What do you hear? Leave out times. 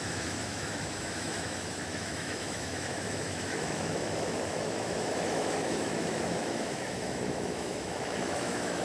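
Engines of a Dash 7, a four-engined turboprop airliner, running with a steady propeller drone.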